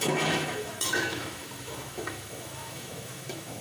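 Pakoras deep-frying in oil in a metal kadhai, a steady sizzle. A metal skimmer knocks twice against the pan, about a second apart, each knock ringing briefly; these are the loudest sounds.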